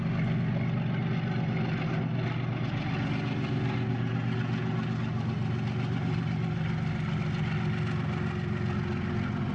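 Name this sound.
diesel locomotive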